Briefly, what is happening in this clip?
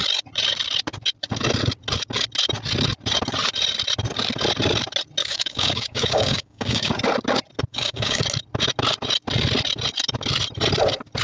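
Repeated short strokes of a hand tool scraping the burrs off the freshly cut edges of short pieces of steel rectangular tube, metal on metal, with brief pauses between strokes.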